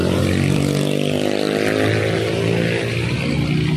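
A motor vehicle's engine running close by at a steady pitch, swelling to its loudest about half a second in and then easing off slowly, before cutting off abruptly.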